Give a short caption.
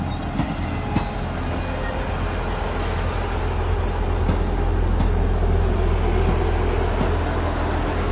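Northern Class 158 diesel multiple unit drawing into the platform.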